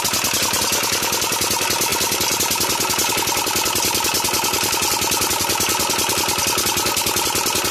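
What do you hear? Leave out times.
Old Petter single-cylinder diesel engine running steadily under load, driving a tube-well pump by a flat belt, with a fast, even beat of its firing.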